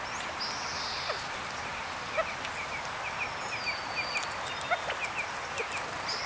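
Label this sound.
bird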